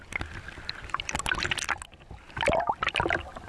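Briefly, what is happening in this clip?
Water gurgling and sloshing around a GoPro in its waterproof housing as a spearfisher swims underwater.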